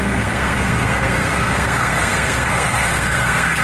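A steady low rumble, with one sharp click just after the start and a few faint lingering tones above it.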